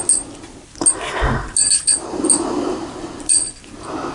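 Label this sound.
string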